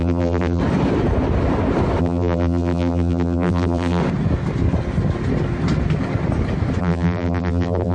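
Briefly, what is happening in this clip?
Passenger train running at speed, heard from inside a carriage at the window: a loud, steady rumble with the clatter of wheels over rail joints.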